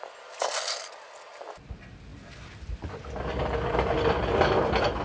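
Metal rattling and scraping as a stainless steel fuel line is worked through a Porsche 911's underbody tunnel: a short scrape about half a second in, then a dense clatter that grows louder over the second half.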